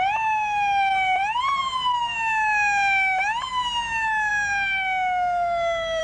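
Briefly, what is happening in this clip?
An emergency vehicle siren sounds, first wavering.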